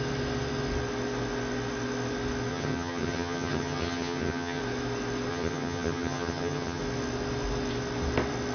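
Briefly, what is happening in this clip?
Steady electrical hum and hiss.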